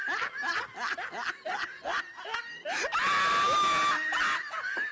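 A man screaming in fright, with laughter around it. The longest and loudest scream is held from about three seconds in for just over a second.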